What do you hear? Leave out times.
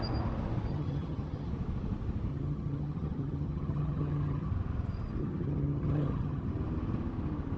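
Honda Navi scooter's 109 cc single-cylinder engine running under way.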